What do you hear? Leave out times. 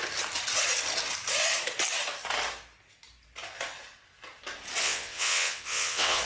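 Small plastic toys, a toy car among them, rattling and clattering on a wooden parquet floor in irregular bursts.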